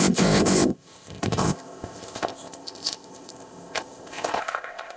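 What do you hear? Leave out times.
Knocks, scrapes and rattles of gear being handled as an electric trolling motor and a wooden crossboard are fitted to a canoe.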